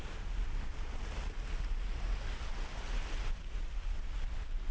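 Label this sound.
wind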